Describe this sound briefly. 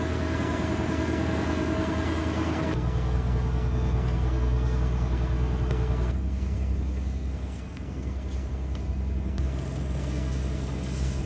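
A boat engine running steadily.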